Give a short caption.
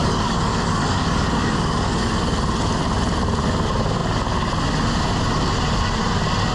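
Helicopter engine and rotor running steadily, a loud, even mechanical noise.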